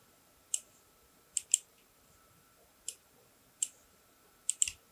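Computer mouse clicking: about eight short, sharp clicks at irregular intervals, some in quick pairs.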